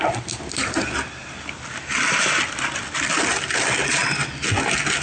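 A cardboard box and the brown wrapping paper inside it being handled as it is opened, rustling and crinkling in short scattered bursts with light clicks, loudest about two seconds in.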